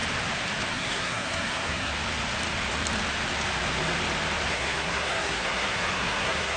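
A steady hiss of background noise, with a few light knocks near the end as a small oil-quenched steel part is set down in a metal tray with pliers.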